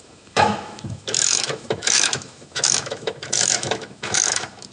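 Ratchet wrench with a 15 mm socket on extensions, backing out the rear top bolt of an air strut: a sharp click about half a second in, then five quick strokes, each a burst of rapid pawl clicking. The bolt has broken loose and turns out easily.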